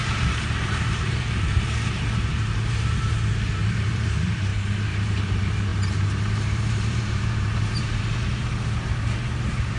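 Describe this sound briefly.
Diesel engines of crawler bulldozers, a Komatsu D39PX among them, and a loaded dump truck running steadily at a dirt-pushing site.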